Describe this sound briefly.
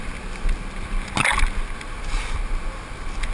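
Leaves, stems and twigs of dense undergrowth rustling and brushing against a person pushing through it, with irregular knocks and thumps of handling and footsteps, a few of them much louder.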